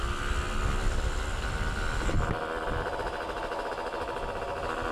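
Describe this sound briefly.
Modified Yamaha V80 two-stroke moped engine, fitted with a Kawasaki Ninja R cylinder block and head, being ridden hard. Its pitch climbs.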